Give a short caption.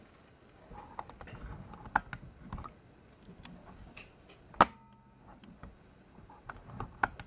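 Polaroid 250 Automatic Land Camera's shutter being cocked and fired over and over: a series of sharp mechanical clicks, several trailing a brief springy ring, with softer handling clicks in between.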